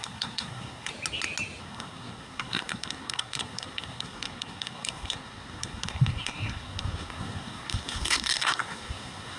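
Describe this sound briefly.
Plastic toy knife working through a plastic toy cabbage's pieces.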